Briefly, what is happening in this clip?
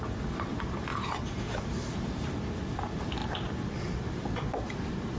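Scattered light wooden clicks and knocks as Montessori knobless cylinders are set down and taken from their wooden box.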